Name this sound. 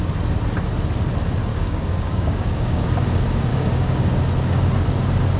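SUV engine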